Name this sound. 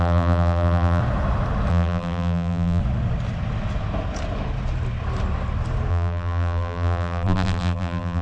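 bus engine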